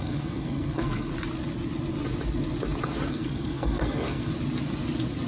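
Green chilies cooking gently in mustard oil in a frying pan over medium heat: a low, steady bubbling with a few small pops and clicks, the loudest about three and a half seconds in.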